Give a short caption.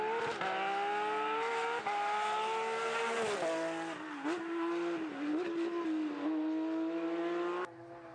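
Rally cars on a tarmac stage, among them a Porsche 997 GT3 and a Suzuki Swift S1600, accelerating hard past one after another, their engines revving high with rising pitch broken by gear changes.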